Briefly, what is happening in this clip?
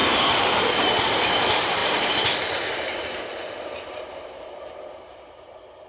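A train passing along the railway line.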